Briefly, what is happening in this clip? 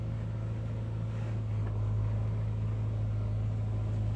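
JCB 3DX backhoe loader's diesel engine running steadily under load, heard from the operator's cab as a loud, even low drone, with faint rising and falling whines from the hydraulics as the arm works.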